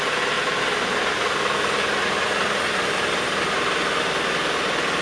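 MSC 10" x 54" vertical knee milling machine running steadily under power, an even mechanical running sound with no change in speed.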